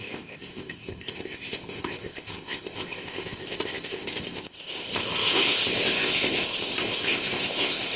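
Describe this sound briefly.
Thick black-eyed pea (lobia) dal sizzling in a pot as it is fried (bhuna) and stirred with a wooden spoon.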